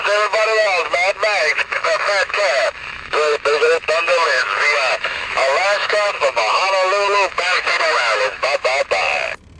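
Voice received over a CB radio's speaker, talking almost without pause; it sounds thin and narrow, with a steady hiss behind it.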